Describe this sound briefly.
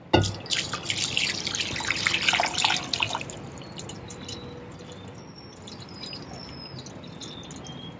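Stock poured from a saucepan into a wok.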